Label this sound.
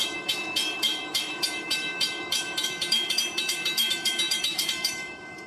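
crossing bell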